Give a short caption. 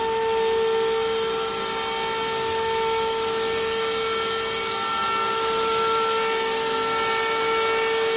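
Multi-spindle CNC router running, its high-speed spindle motors giving a steady high whine over a rushing noise as it cuts round holes in an aluminium composite panel.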